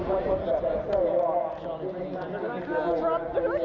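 Several spectators' voices talking over one another, with no other sound standing out.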